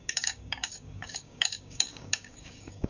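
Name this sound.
spoon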